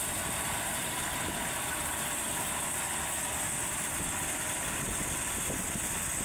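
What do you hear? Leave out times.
Maxxi Bimo 102L combine harvester running steadily under load as it cuts and threshes standing rice.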